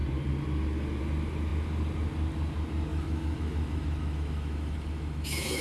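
Class 142 Pacer diesel multiple unit pulling away, its diesel engines giving a steady, pulsing low rumble. Near the end a sudden loud hiss cuts in over it.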